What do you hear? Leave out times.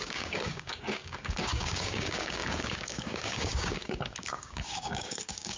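Close-miked biting and chewing of Takis rolled corn tortilla chips: a dense run of irregular, crisp crunches throughout.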